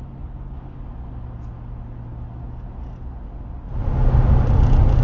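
Pickup truck cruising at highway speed, heard from inside the cab: a low steady drone of engine and road noise, which gets much louder and hissier about four seconds in as tyre and wind noise swell.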